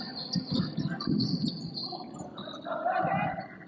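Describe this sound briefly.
Basketball game on a gym court: short high squeaks, low thuds of the ball and feet, and scattered voices.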